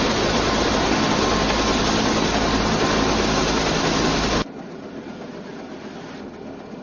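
Helicopter in flight, a loud steady rotor and engine noise that drops suddenly about four and a half seconds in to a quieter, muffled drone as heard inside the cabin.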